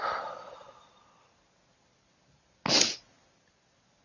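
A person's breath: an audible exhale that fades out over about a second, then one short, sharp sniff about three seconds in.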